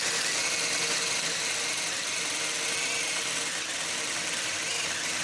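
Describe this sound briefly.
Bosch GSR12V-140FC 12-volt drill boring through a wooden board with a 1-inch spade bit. The motor spins up with a brief rising whine.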